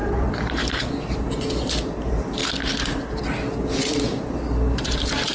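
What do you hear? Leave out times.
Paper candy cups holding brigadeiros being set down one at a time on a glass dish: a few short, faint paper rustles and crinkles.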